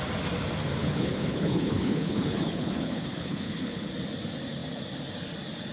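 Steady background noise: an even low rumble with a hiss above it, and no distinct calls, knocks or voices.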